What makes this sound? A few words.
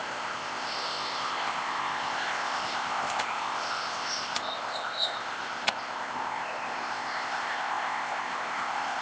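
dog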